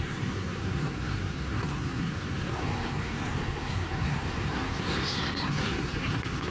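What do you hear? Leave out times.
Prairie ambience.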